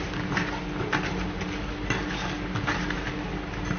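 Oiled, seasoned raw potato wedges being tossed by hand in a stainless steel bowl: faint, irregular soft knocks and taps of the wedges against each other and the bowl.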